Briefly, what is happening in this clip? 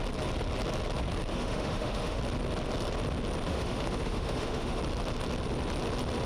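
Cat gas turbine of a Sanger race boat with Arneson surface drive running steadily at speed: a thin high turbine whine and lower steady tones over a dense rush of wind and water noise.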